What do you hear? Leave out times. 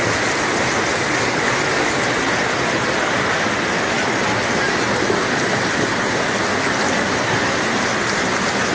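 Muddy floodwater from a small stream, swollen by days of rain, rushing down a village street as a steady torrent.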